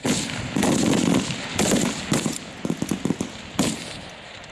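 A string of rifle shots on an open range, about six cracks in four seconds, each followed by a rolling echo. That is more shots than one firer's one shot per 4-second exposure, so several rifles along the firing line are shooting together. The shots thin out near the end.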